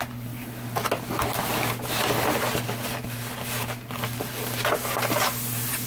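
Plastic cover film on a sticky diamond painting canvas rustling and crackling as it is handled, in irregular crinkles and ticks.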